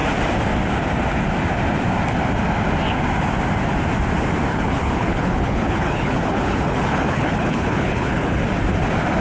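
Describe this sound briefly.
Atlantic surf breaking on a sandy beach at high tide during spring tides: a steady rush of waves.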